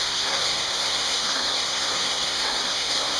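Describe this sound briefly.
Kayak ergometer running under hard paddling: a steady rushing hiss from the spinning flywheel with a faint rhythmic pulse of the strokes.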